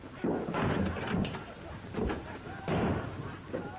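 A run of thumps and knocks from a scuffle, then one loud slam about two and a half seconds in.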